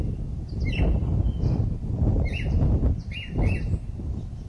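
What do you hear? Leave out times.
Birds chirping.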